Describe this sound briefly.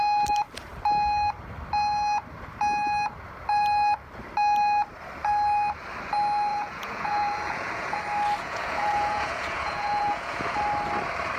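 Backup alarm on a Freightliner M2 106 dump truck, beeping evenly at one pitch as the truck reverses.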